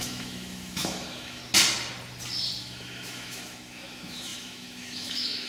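Footsteps and knocks on entering a building, the loudest a sharp knock about one and a half seconds in, over a steady low hum.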